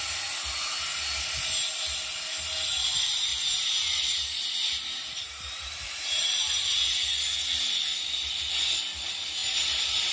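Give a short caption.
Electric angle grinder with a cutting disc running continuously while it cuts a groove into a brick wall, its sound swelling and easing as the disc bites into the brick.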